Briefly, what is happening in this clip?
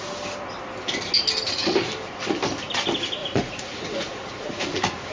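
A bird calling.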